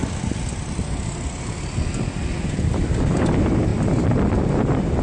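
Road and wind noise from riding in a moving vehicle, with faint rattling. It grows louder about halfway through.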